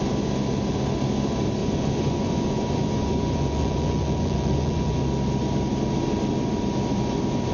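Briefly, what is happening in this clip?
Steady drone of a C-130's four turboprop engines and propellers heard from inside the aircraft in flight.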